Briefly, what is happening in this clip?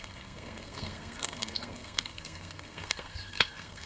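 Several cats chewing and crunching small whole raw fish, with irregular wet clicks and crackles all the way through and a few sharper snaps.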